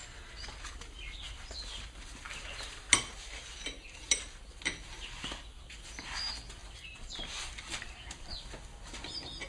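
Sharp metal clinks from a steel ball joint press and hand tools being handled while the press is set up on a drive shaft's universal joint. There are a few isolated clinks, the loudest about two and a half seconds in and two close together near the end, over a steady low hum.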